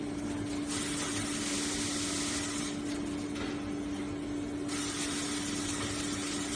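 Automatic band saw cutting machine for tissue and hand-towel paper rolls running, with a steady hum and a high hiss that swells up twice for about two seconds each.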